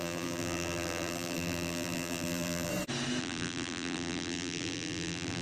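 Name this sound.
circular saw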